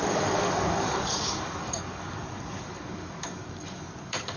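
A few sharp little clicks and clinks, about four in all, from motorcycle headlight wires and a connector being handled and twisted together, over a hiss that fades away in the first two seconds.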